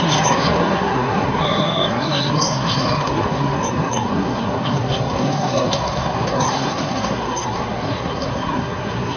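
Sparrows feeding on scattered birdseed: a few short, high chirps and light pecking clicks, over a steady low background rumble.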